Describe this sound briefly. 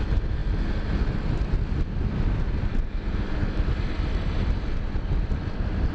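Motorcycle riding at speed, heard from the rider's helmet camera: a steady rush of wind and road noise over the engine hum.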